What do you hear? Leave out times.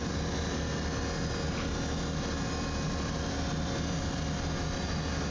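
Large industrial dumper's machinery running: a loud, steady mechanical drone with several constant hum tones and no change in pace or pitch.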